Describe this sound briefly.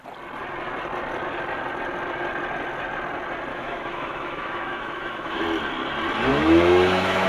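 Jet ski engines running on open water.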